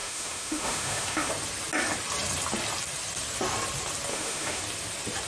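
Sliced raw onions sizzling steadily as they fry in very hot mustard oil in a kadhai, with a few sharp clicks against the pan, the loudest about one and a half seconds in.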